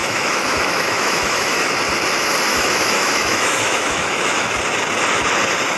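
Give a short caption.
Gas torch flame hissing steadily as it keeps silver molten in a crucible while the melt is stirred to remove impurities.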